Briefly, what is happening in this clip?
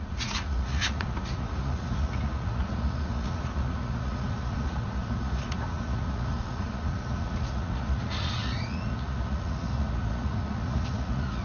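Steady low hum of a motor running.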